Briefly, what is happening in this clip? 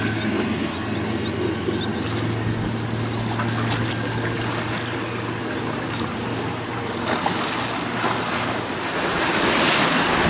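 A passing boat's engine drones steadily with a low hum.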